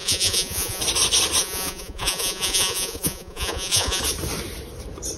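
Felt-tip marker drawn across sketchbook paper in a series of short, irregular strokes, a faint scratchy rubbing.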